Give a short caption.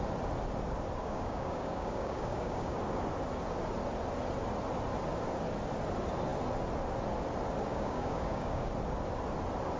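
Low, steady rumble of a glacier's calving face breaking apart and huge icebergs rolling over, with no distinct cracks standing out.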